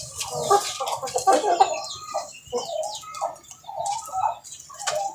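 Chickens clucking: a run of short calls, one after another.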